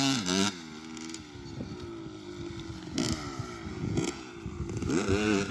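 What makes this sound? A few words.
dirt bike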